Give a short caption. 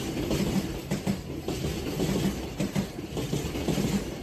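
Container freight train rolling past, its wagon wheels clacking rhythmically over the rail joints.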